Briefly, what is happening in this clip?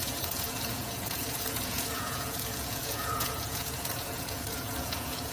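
Dosa batter cooking in a four-cup pan on a gas burner: a faint sizzle with fine crackles that slowly dies down.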